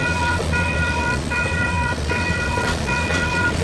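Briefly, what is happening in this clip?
Freight train of covered hopper cars rolling through a grade crossing, wheels rumbling and clattering on the rails, while the crossing signal bell rings steadily.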